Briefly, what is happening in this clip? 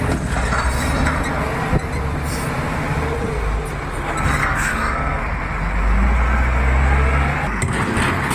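Wheel loader's diesel engine running steadily under load as the bucket pushes rock, with scattered clanks and scrapes.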